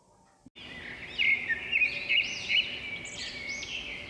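Birds chirping: repeated high, rising-and-falling calls over a steady high-pitched background. They start about a second in, after a moment of near silence.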